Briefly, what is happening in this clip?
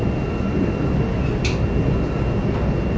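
Train running along the line, heard from inside the passenger car: a steady rumble of wheels on rail with scattered sharp clicks and a faint steady high tone.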